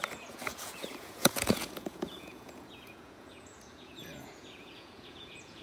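Handling noise from holding a caught bass and filming one-handed: a cluster of sharp knocks and rustles in the first two seconds or so, the loudest about one and a half seconds in. After that, faint short bird chirps repeat over the quiet background.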